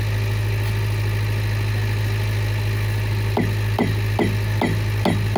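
A steady low hum, like a motor running, with a run of sharp, evenly spaced clicks, about two or three a second, starting a little past halfway.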